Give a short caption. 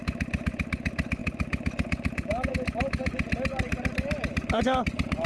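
Single-cylinder Peter diesel engine driving a tubewell pump, running with a steady, even chug.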